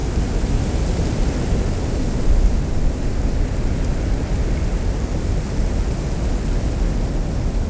Tempelhofer Feld, Berlin - wind in birch tree, helicopter
wind in the birch tree, traffic hum, a helicopter.
(SD702, SL502 ORTF)